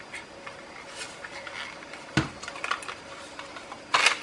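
Plastic parts of a Dettol automatic soap dispenser being handled and turned over: a sharp click about halfway through and a short scraping rustle near the end, with a few faint ticks between.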